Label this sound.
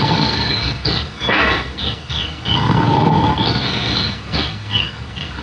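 snoring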